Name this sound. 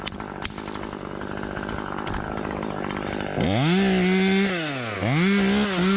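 chainsaw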